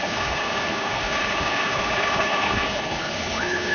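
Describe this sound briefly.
CNC router spindle running with a half-inch end mill as it surfaces MDF in back-and-forth passes, with a vacuum cleaner hose sucking up the dust beside the cutter.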